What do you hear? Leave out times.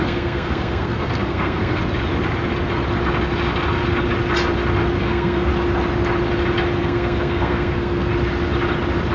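Steady drone of running machinery: a constant hum tone over a broad, even rumble that does not change.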